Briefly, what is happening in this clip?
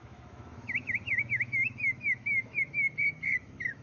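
A caged male cucak ijo (green leafbird) singing loudly in bursts.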